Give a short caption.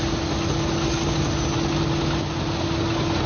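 Diesel engine of a ledok truck running close by at a steady idle, its pitch holding even throughout.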